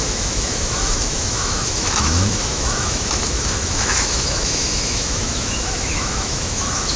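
Birds chirping repeatedly over a steady high hiss, with three sharp clicks between about one and a half and four seconds in, from a knife cutting through green banana peel.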